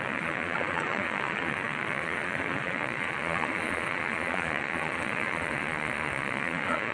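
Steady rushing of a mountain stream running over small rapids into a pool.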